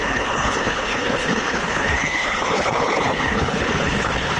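A motor-driven mixer running steadily with a high whine, churning mortar mixed with added road-base gravel.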